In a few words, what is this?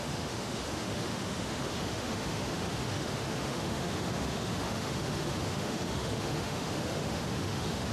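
ambient noise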